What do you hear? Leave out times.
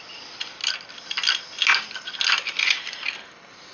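Metal clinking and cam chain links rattling as the exhaust camshaft and its timing chain are fitted into a Triumph Daytona 675 cylinder head.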